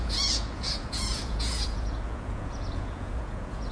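Eurasian magpie giving its harsh, rasping chatter call: about five rapid bursts in the first two seconds, then only faint calls. A steady low rumble runs underneath.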